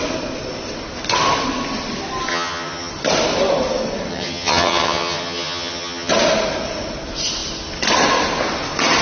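Badminton rackets striking a shuttlecock in a rally: six sharp hits, one to two seconds apart and coming quicker near the end, each echoing in a large hall.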